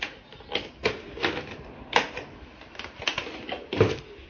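Irregular sharp clicks and taps on a plastic pet carrier as cats move in and around it, about two a second, with a heavier knock about four seconds in.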